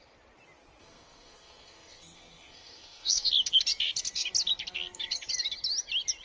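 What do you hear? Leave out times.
Small birds chirping in quick, high twittering runs.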